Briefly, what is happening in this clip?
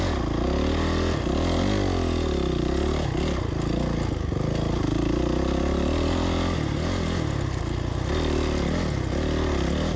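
Honda CRF450 single-cylinder four-stroke dirt bike engine ridden hard off-road, its pitch rising and falling constantly as the throttle is worked through the gears.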